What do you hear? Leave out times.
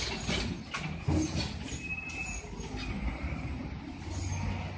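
Diesel engines of wheel loaders running as the machines ram each other, with several loud metal crashes and a few short high squeals of metal scraping on metal.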